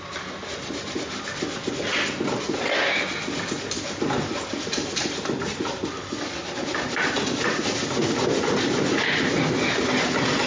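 Gray Scotch-Brite abrasive pad scrubbed by hand over a Ford F-150's steel tailgate, an uneven back-and-forth rubbing with a few sharper scrapes. It is scuffing the edges and corners around the handle and trim so the paint and clear will not peel.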